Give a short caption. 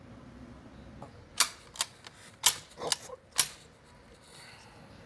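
Shotgun being handled and its action worked.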